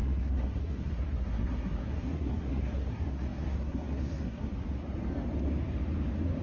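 City street ambience: a steady low rumble of traffic.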